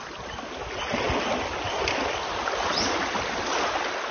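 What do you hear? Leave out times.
Small waves lapping on a sandy beach.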